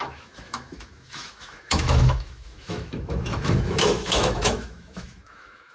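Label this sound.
cabinet door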